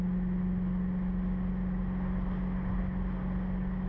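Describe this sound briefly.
1965 Ford Mustang GT350R's V8 engine running at freeway speed, with road and wind noise.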